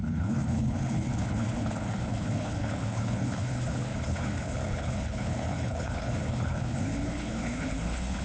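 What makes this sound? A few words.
drag car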